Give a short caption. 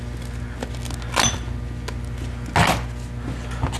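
Phone parts being handled on a metal work mat.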